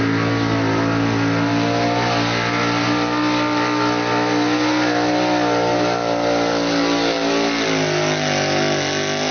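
Chevrolet 4x4 pickup's small-block V8 running hard at high, steady revs under load while pulling a weight-transfer sled. Over the last three seconds the revs fall away in steps as the pull ends.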